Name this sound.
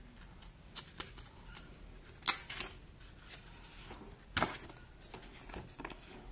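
cat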